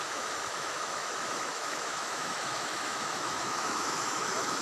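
The fast-flowing, silt-laden Ganges rushing past the bank as a steady wash of water noise. A thin, steady high tone runs underneath it.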